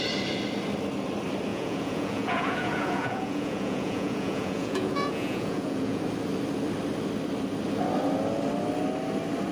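Loud vehicle engine sound running steadily, with short horn toots at the start and about two and a half seconds in, and revving that climbs in pitch near the end before it cuts to a quieter revving engine.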